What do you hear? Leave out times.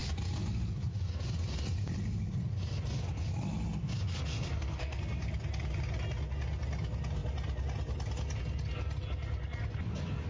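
A car engine running with a deep, loud rumble.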